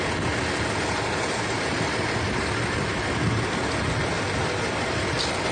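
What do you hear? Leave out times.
Fire engine's diesel engine idling steadily, heard close up beside the truck.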